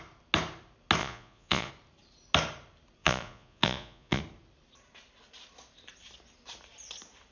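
Wood-on-wood knocks: a wooden block struck down onto the end grain of a log table leg, driving the log rail joints home. Eight loud, sharp blows at an uneven pace of about two a second, stopping about four and a half seconds in, with only faint small knocks after.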